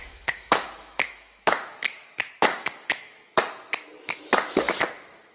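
Sharp percussion strikes in a quick, uneven rhythm, about twenty in all, each with a short ringing tail. They bunch closer together near the end, then die away.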